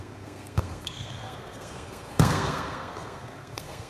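A volleyball being hit during play, heard as a few thuds that echo in the sports hall, with one loud hit about two and a half seconds in.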